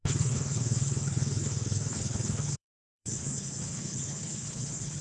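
A motor vehicle's engine running steadily, with a steady high hiss over it. The sound drops to silence at the very start and again for about half a second around two and a half seconds in, and the engine is fainter after the second break.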